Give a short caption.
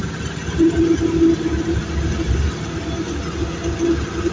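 Road noise from riding in a moving vehicle: an engine running, with a humming note that swells and fades several times, over a low, gusty wind rumble on the microphone.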